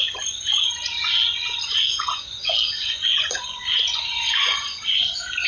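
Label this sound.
duck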